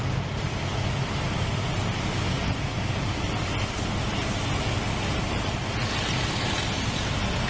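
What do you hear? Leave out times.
Semi truck's diesel engine running steadily at low speed, heard from inside the cab as the truck creeps forward through a toll lane.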